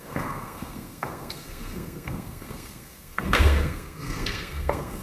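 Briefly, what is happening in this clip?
Backsword fencing bout in a large hall.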